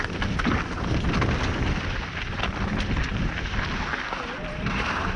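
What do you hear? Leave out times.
Wind buffeting the action camera's microphone with a constant low rumble, while the bike rattles and knocks over loose rock and limestone slabs on a fast descent, with many sharp clatters scattered through.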